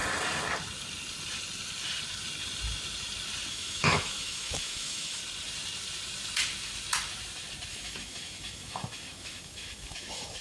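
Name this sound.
steam wand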